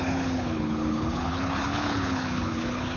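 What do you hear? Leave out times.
Truck engine working hard under load as a lifted truck is dragged out of deep mud. It runs steady.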